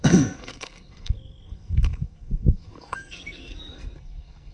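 Handling noise of a small clear plastic tackle box and lures in the hands: scattered knocks, clicks and rustles, loudest just after the start and about two to two and a half seconds in. A few faint, short, high chirps come through behind them.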